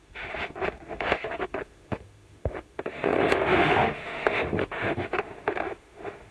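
Rustling handling noise of a phone being moved and brushed against blanket fabric and rabbit fur close to its microphone, a run of scratchy rustles and small clicks, loudest about halfway through.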